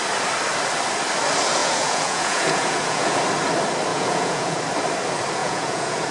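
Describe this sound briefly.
Flash-flooded mountain river of muddy brown water rushing and churning over rocks and down a stepped weir.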